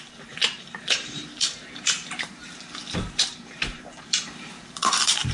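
Close-miked eating: wet mouth smacks and chewing clicks, short and irregular, about two a second.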